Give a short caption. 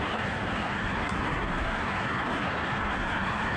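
Steady, even background noise, a hiss-like rush with no clear tone.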